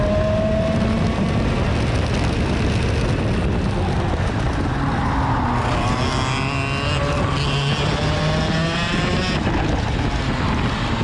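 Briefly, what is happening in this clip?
Two-stroke racing kart engine recorded onboard, its pitch rising and falling again and again as it revs out on the straights and drops off into the corners.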